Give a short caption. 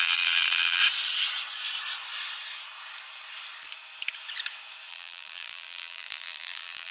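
Metal-melting furnace burner running loud.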